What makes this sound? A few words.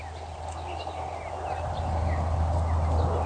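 duckling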